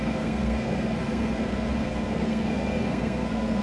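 A machine running steadily, a constant hum with a low drone and a faint high whine.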